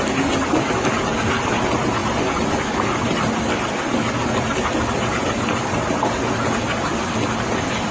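Beef chunks cooking in a pot of oil and spices: a steady sizzle with a few small pops.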